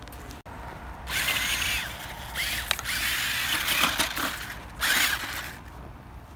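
Toy Monster Jam Megalodon RC truck's electric motor and gearbox whirring in several bursts as it drives through snow. The whir starts about a second in, rises and falls in pitch, and stops shortly before the end.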